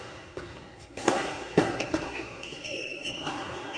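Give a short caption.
Badminton rackets striking a shuttlecock back and forth in a doubles rally: several sharp hits that echo in a large hall.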